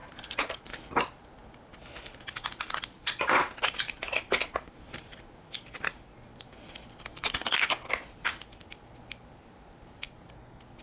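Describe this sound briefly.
Thin plastic seed domes being pried apart from their stack and pressed down over the pods of a hydroponic grow system. The plastic crinkles and clicks in three short bursts, with scattered single clicks between them.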